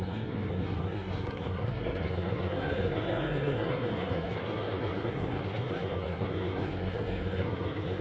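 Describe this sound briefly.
Caterpillar diesel engine of a Peterbilt semi tractor running as the truck drives, heard from inside the cab.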